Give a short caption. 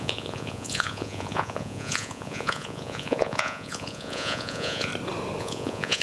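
A person chewing mouthfuls of rice and curry eaten by hand, close to the microphone, with many short wet smacking clicks and an occasional crunch.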